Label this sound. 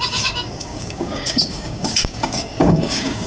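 goat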